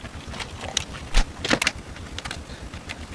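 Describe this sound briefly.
Scissors snipping through the wires of an opened alarm clock, with hands handling its plastic parts: an irregular scattering of sharp clicks.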